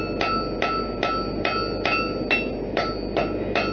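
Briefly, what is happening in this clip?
A forge fire burning with a steady rush.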